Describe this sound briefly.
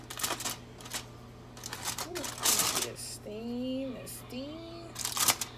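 Aluminium foil crinkling and crackling as it is peeled back off a baking pan, in many quick sharp crackles with rustling in between, over a steady low hum.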